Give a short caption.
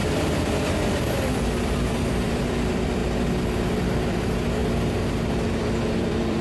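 Volvo B7 StreetCar articulated bus driving, heard from inside the passenger cabin: its six-cylinder diesel engine runs steadily.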